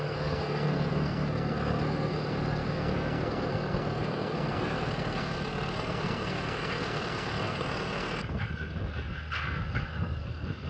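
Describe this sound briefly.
Heavy equipment engine running steadily.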